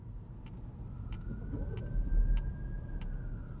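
Road and engine rumble inside a moving car's cabin, loudest about halfway through. A faint drawn-out whine rises slowly and eases off near the end.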